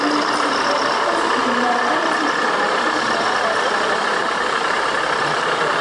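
Steady din of a crowded exhibition hall: many voices chattering, mixed with engine-like sound from the RC model trucks and bus.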